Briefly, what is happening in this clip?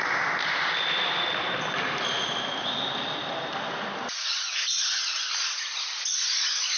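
Sports hall ambience between table tennis points: scattered background voices echoing in the large hall, with a few light ball taps.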